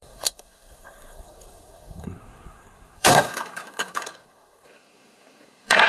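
Gunshots from a .357 Magnum revolver, a 4-inch S&W Model 13 firing 158-grain jacketed soft points. Two sharp cracks come about three and five and a half seconds in. The second is followed by about a second of scattered clicks and rattle.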